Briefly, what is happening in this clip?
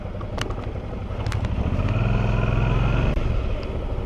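Motorcycle engine running under way, with wind and road noise.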